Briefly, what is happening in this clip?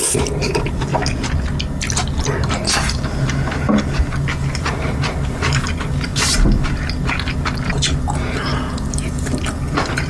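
Close-miked chewing of creamy pasta: soft, wet mouth sounds, with sharper clicks now and then.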